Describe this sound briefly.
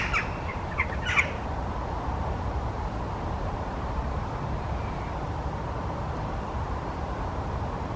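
Western jackdaws calling.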